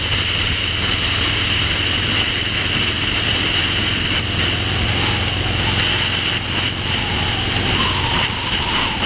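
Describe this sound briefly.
Cruiser motorcycle engine running steadily at cruising speed, heard from the rider's seat with wind noise over it.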